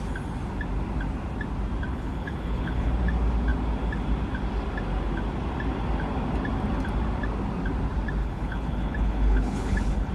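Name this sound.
turn signal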